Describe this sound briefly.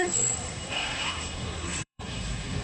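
Street traffic rumbling.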